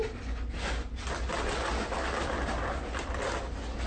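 Irregular rustling and crinkling with many light clicks and ticks as vanilla wafers are handled.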